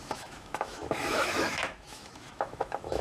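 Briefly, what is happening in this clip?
A scoring tool drawn along the grooves of a scoring board, pressing score lines into a sheet of cardstock.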